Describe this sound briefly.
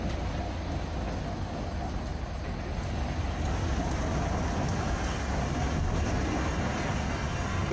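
Dump truck tipping a load of soil and rocks, its engine running with a steady low rumble.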